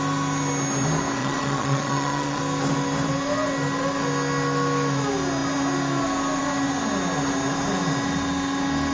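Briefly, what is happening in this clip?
CNC router running its program without cutting: the stepper motors whine in pitches that rise and fall as the gantry and spindle carriage speed up, slow down and change direction, over a steady hum.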